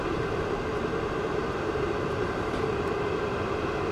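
Steady mechanical drone with several held tones, even in level throughout.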